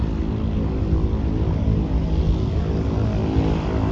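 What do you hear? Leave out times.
Cessna 208B Grand Caravan's turboprop engine and propeller running steadily as the aircraft rolls away down the runway, a continuous drone with a hiss on top.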